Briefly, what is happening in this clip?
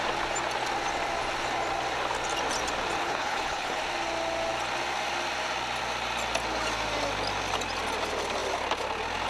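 Bulldozer's diesel engine running steadily under work.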